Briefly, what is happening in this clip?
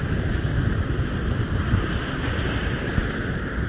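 Wind on an outdoor handheld microphone: a steady low rumble with a faint hiss above it.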